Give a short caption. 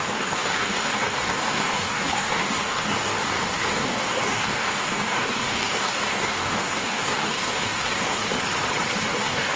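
Small stream of water running and spilling over rocks into a shallow pool, a steady, unbroken rush of water.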